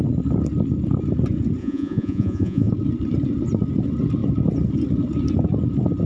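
Steady rumble of wind buffeting the microphone, mixed with road noise from a moving two-wheeled vehicle.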